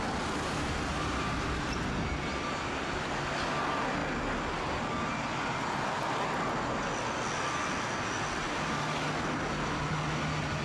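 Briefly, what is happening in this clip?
Steady outdoor din of vehicle traffic and shipyard machinery, with engines' low hum rising and falling and a faint, repeating beep.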